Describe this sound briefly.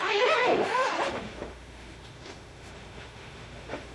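Zipper on the fabric cover of a DockATot Deluxe+ baby lounger being pulled open in a few rasping strokes, with the cloth rustling as it is handled. The cover is being taken off so it can be swapped for another.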